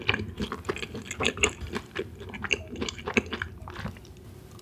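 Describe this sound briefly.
Close-miked chewing of crispy, sauced boneless fried chicken.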